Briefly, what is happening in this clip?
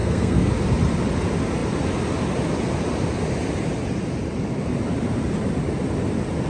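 Ocean surf washing in and breaking steadily, with some wind on the microphone.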